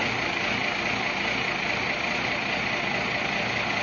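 Crane truck's diesel engine idling steadily, with a constant hiss over it.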